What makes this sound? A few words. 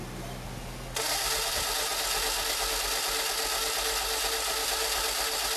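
engine starter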